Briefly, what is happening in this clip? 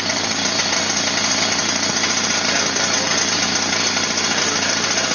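Pneumatic jackhammer hammering steadily on a steel pin to drive it out of an excavator's bucket linkage, starting a moment in and running without a break.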